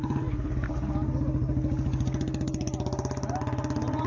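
An engine running steadily close by, with a rapid, even pulse, in the manner of a motorcycle.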